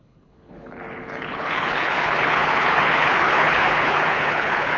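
Audience applauding, starting about a second in and swelling to a steady level.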